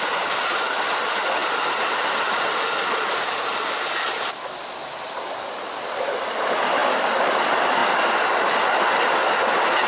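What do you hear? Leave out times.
Keikyu electric commuter trains running past close by on the line.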